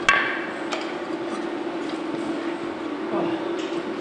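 A sharp metallic clink with a brief ring as aluminum extrusion frame parts knock together, followed by a fainter click a moment later, over a steady low hum.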